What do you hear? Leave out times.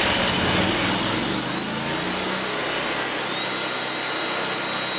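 Homemade bandsaw sawmill with a 22-horsepower V-twin engine.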